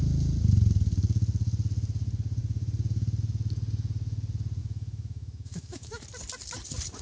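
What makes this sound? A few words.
motorcycle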